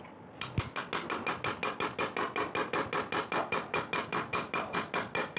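Rapid hammer strikes on the end of a ceiling-fan shaft seated in its bearing housing, about five or six a second starting just under half a second in, each with a short metallic ring. The shaft is being knocked through to drive out a stuck, rusted bearing.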